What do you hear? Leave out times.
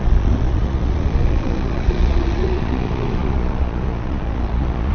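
Steady road traffic noise from a busy multi-lane road: a continuous rumble and hiss of passing cars and trucks.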